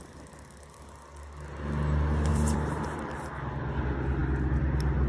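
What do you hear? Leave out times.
A truck driving by on a road.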